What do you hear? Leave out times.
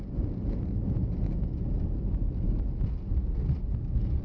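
Cabin noise inside an Airbus A320 rolling on the ground after landing: a steady low rumble of the engines and the wheels on the tarmac.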